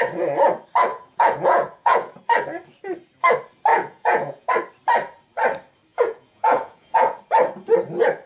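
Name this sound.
dog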